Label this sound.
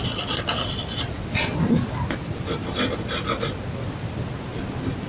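pencil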